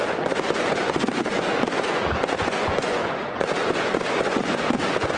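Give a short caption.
Aerial fireworks shells bursting in a dense, unbroken barrage: many overlapping bangs with continuous crackling between them.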